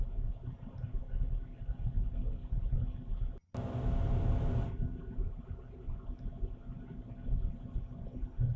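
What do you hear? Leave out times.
Vehicle engine running with a steady low rumble, heard from inside the cab.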